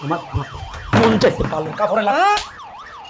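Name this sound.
siren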